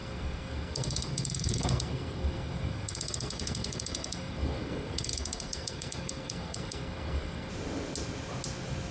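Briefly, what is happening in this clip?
The unidirectional rotating bezel of a Rolex Submariner 124060 turned by hand, its ratchet clicking in quick runs of clicks with short pauses between turns. It ends with a few single clicks.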